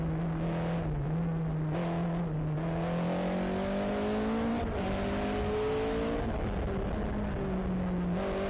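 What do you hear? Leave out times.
Onboard sound of a single-seater race car's engine, its pitch climbing under acceleration and dropping sharply at each gear change or braking point, over and over, with a steady rushing noise of wind and tyres.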